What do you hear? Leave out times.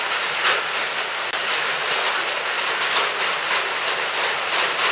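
Soldering iron tip dragged along the edge of a laminate jig, melting through greaseproof paper and thin plastic garden-bag film: a continuous scratchy rustle with irregular light ticks.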